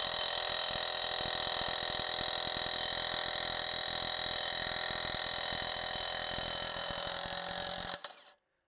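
Hercules 20V brushless 1/2-inch high torque impact wrench (1,200 ft-lb) hammering steadily for about eight seconds, motor whine over rapid impacts, then stopping suddenly. It is breaking loose a nut torqued to about 750 foot-pounds, and on this run it takes unusually long: "that took quite a while."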